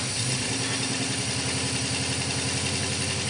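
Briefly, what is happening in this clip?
Freshly rebuilt Pontiac 400 V8 with FiTech throttle-body fuel injection idling steadily with an even low pulse, moments after its first start. It runs well right off the bat.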